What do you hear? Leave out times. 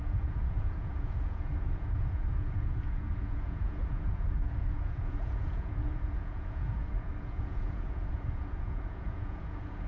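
Steady low rumble of a ship's machinery heard on deck.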